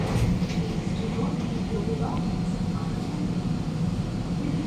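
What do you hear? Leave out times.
Interior running noise of a Bombardier Movia C951 metro train as it leaves the station and runs into the tunnel: a steady rumble with a low hum.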